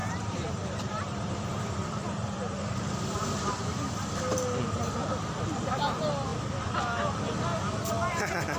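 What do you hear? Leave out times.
Busy city street: many people talking in the background over steady traffic.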